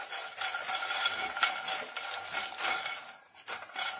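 Silicone spatula stirring makhana (puffed fox nuts) as they dry-roast in a nonstick kadhai: light, irregular scraping and rustling strokes, with a brief pause near the end. The makhana are not yet roasted enough.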